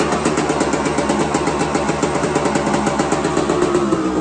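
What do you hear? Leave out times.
Yamaha YZ250 single-cylinder two-stroke dirt-bike engine running steadily.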